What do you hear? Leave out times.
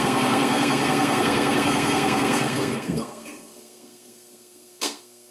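10 hp electric air compressor running with a rapid, even pumping beat.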